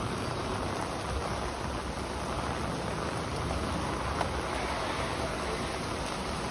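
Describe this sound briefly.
Heavy rain falling steadily on a street, pavement and parked cars, a dense continuous hiss of drops.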